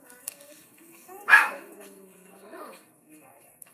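A dog barking: one loud, sharp bark about one and a half seconds in, amid people's voices.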